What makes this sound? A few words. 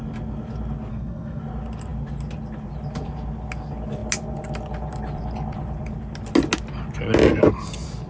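hand tools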